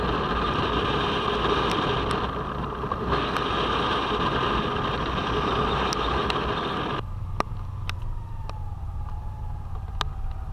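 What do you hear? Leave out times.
Motorcycle ridden on a wet road in the rain, heard from an onboard camera: a steady rush of wind and road noise with scattered sharp ticks.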